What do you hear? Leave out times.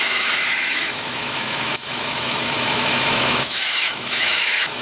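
A marker scratching in short strokes along a steel blade.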